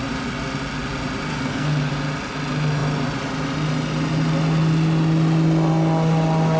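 Piston engine and propeller of a small aerobatic plane flying overhead, a steady drone that swells about three and a half seconds in. Near the end the pitch slides down and then drops a step as the plane manoeuvres.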